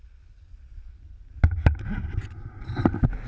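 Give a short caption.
Cross-country skiing: skis swishing over snow and poles planting, heard through a pole-mounted camera's microphone.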